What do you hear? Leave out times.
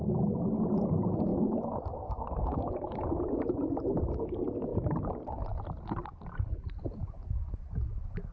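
Seawater churning with bubbles around a waterproof camera just under the surface after a swimmer's plunge.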